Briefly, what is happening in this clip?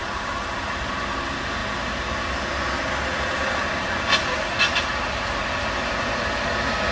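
A vehicle passing by.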